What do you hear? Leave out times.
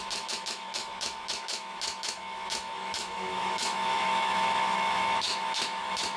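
Wooden slats knock and clack as they are set in place.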